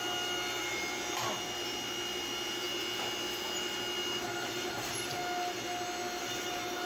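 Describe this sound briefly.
Hydraulic forging press's pump and motor running with a steady hum and whine, with a couple of short metal knocks as hot steel is handled at the press.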